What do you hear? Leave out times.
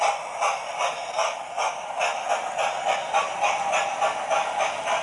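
Hornby OO-gauge model train running past on the layout.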